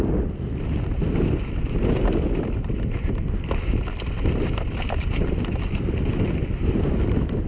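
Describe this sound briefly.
Heavy wind noise on the camera's microphone during a fast mountain-bike descent, with the bike rattling and clattering over a rocky trail.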